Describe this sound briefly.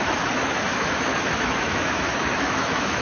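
Small rocky mountain stream cascading over boulders into a shallow pool, a steady rushing splash of falling water.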